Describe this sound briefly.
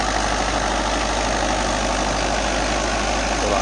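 El Nasr 60 tractor's diesel engine running steadily under load while ploughing, pulling a tillage implement through dry soil.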